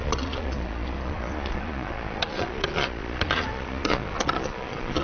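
Metal fork and spoon clicking and scraping against a plate as food is picked up, a scatter of sharp clinks over a steady low hum.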